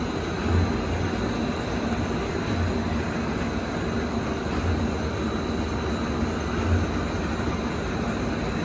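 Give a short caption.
LYAN-1850 solidboard laminating machine running.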